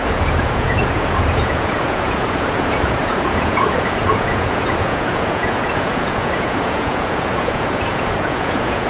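Heavy rain falling steadily, with water pouring off the edge of a tiled roof in streams and scattered drips ticking on leaves.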